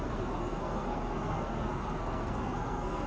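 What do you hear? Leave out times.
Steady in-flight cabin noise of an Airbus A330-900neo: the even rush of airflow and engine drone heard from the seat.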